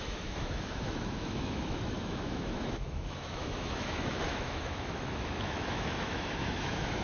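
Ocean surf washing up the sand in a steady rush, with wind buffeting the microphone. There is a brief lull a little after two and a half seconds in.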